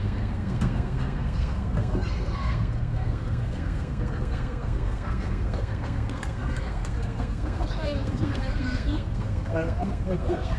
Gdańsk, Polska - IKM picnic 4
Dźwięki nagrano podczas pikniku zrealizowanego przez Instytut Kultury Miejskiej.